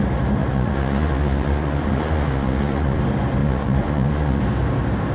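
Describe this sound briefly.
Double-decker bus heard from inside the lower deck while under way: a loud, steady drone from the engine and drivetrain.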